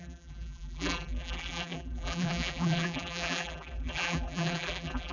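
Clear plastic bag of electric-fence insulator clips crinkling in several short rustles as it is handled.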